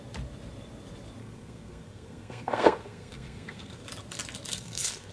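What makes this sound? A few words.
foil wrapper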